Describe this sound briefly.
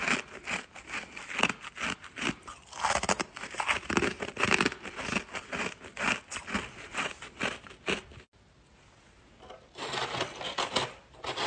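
Freezer frost being bitten and chewed up close: a dense run of crisp, crackling crunches.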